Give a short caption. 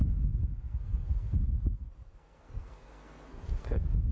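Low, irregular rumbling on the microphone, like wind or handling noise, in two stretches.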